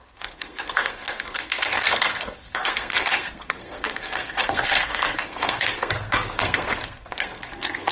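Bicycle chain rattling and clinking against the teeth of a Rotor Q-Ring chainring as the chain is fitted onto it by hand: a steady run of small, irregular metallic clicks.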